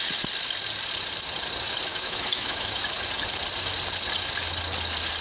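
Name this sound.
game feeder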